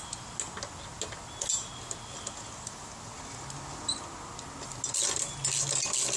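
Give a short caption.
Ratchet wrench clicking and clinking against metal as a new blade is bolted onto a lawnmower.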